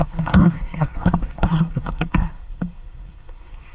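Kayaking in a plastic sit-on-top kayak: a quick run of knocks and thuds from the paddle and gear bumping the hull, about seven in three seconds, then it goes quieter.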